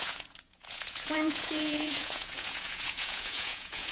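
Small clear plastic packets of diamond painting drills crinkling as they are picked up and shuffled by hand, with a short pause about half a second in.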